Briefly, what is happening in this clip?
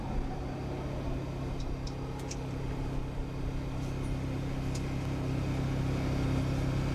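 A steady machine hum with a low pitched drone.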